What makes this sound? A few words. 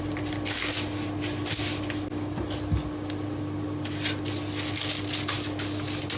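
parchment paper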